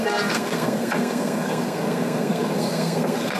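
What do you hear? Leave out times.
Light clicks and taps of hands working wires and a soldering iron on a circuit board in a sheet-metal case, over a steady low hum.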